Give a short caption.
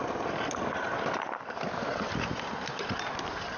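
Stunt scooter wheels rolling over brick block paving, with a rattling rumble and scattered sharp clacks.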